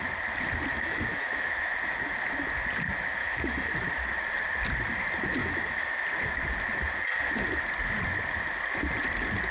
Klaipėda, Lithuania, underwater machinery
hydrophone recording. a lot of engine's sounds underwater
5 May 2016